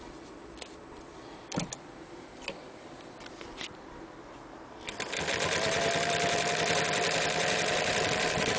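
Singer 306K electric sewing machine running for about four seconds, a steady motor whine over rapid needle clatter as it stitches, then stopping abruptly. Before it, a few sharp clicks; after it, several loud knocks.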